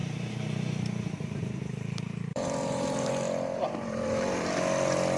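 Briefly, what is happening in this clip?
Electric RC speedboat running on the water: a steady motor and propeller whine over water hiss.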